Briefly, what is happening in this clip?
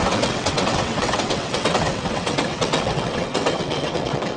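Anpanman-livery JR express train passing close by.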